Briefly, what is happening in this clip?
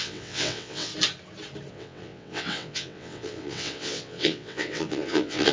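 White hard-plastic storage baskets being handled and pulled apart from a nested stack: faint, scattered scrapes, taps and clicks of plastic on plastic.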